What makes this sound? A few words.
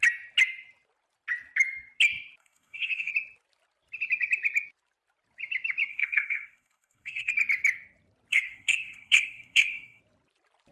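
bulbul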